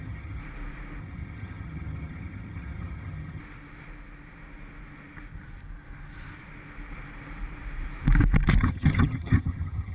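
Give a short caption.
Snowboard sliding over packed snow: a steady scraping hiss from the board.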